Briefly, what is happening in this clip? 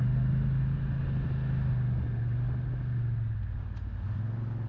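ATV engine running steadily while riding a dirt trail.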